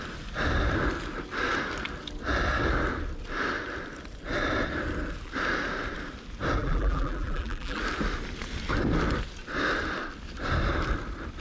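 A rider breathing hard and rhythmically on a mountain-bike climb, about one heavy breath a second, close to the helmet's chin-mounted microphone. One sharper, louder thump comes about two-thirds of the way through.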